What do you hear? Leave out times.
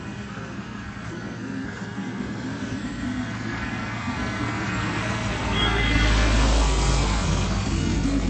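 Road traffic running steadily.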